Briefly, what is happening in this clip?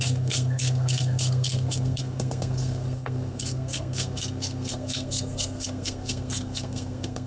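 Pepper mill grinding black pepper.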